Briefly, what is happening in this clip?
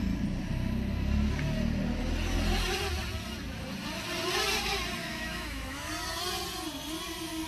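DJI Mini 2 SE drone's propellers whining as it hovers and descends close by, the pitch wavering up and down as it moves.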